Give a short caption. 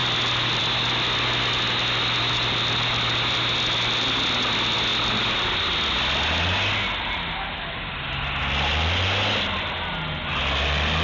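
Case IH 956 XL tractor's six-cylinder diesel running hard under load while pulling a weight-transfer sled.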